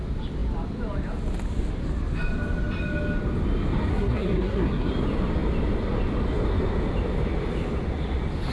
本東倉庫, Yancheng Dist., Kaohsiung City - Light rail tram running
Circular Line (KLRT), Traffic sound, birds sound, Tourists, light rail transit, Light rail tram running
Binaural recordings, Sony PCM D100+ Soundman OKM II